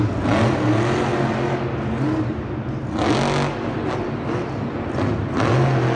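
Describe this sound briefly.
A vehicle engine running and revving, its pitch rising and falling.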